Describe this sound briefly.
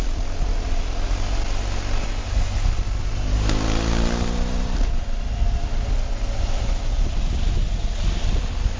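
Wind noise buffeting a helmet-mounted microphone on a large adventure motorcycle at road speed, with the engine running underneath.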